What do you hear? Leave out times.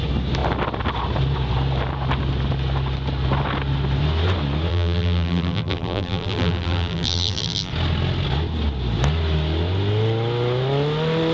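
Off-road race car's engine heard from inside the open, caged cab, running hard over a rough dirt track.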